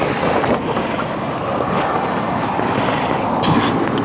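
Steady wind noise on the microphone, with the rustle of a shiny velvet church robe being pulled on over someone's head.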